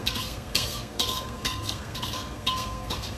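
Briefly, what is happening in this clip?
Metal spatula knocking and scraping in a wok.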